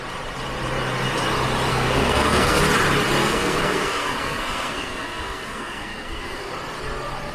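A motor vehicle passing on a city street, its engine and tyre noise swelling to a peak about two seconds in and then fading into background traffic.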